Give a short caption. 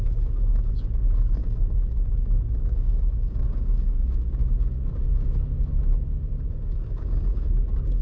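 Strong gusty wind buffeting the microphone: a loud, continuous low rumble.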